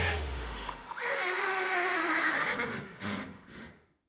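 A loud, shrill cry that falls slowly in pitch for about two seconds, followed by a shorter burst, then the sound cuts off suddenly.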